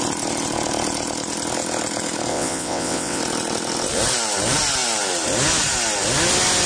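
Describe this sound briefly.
Husqvarna 340e two-stroke chainsaw engine running at idle.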